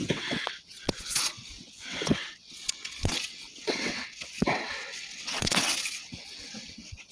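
Rustling and crunching of snow and brush, broken by three sharp snaps about one, three and five and a half seconds in, typical of dry twigs being broken off for kindling.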